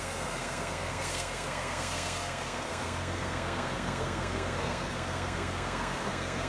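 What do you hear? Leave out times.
Fire engine running at a fire scene.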